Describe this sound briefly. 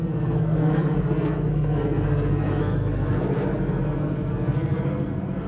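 Large multi-engine airplane flying overhead, its engines giving a loud, steady drone.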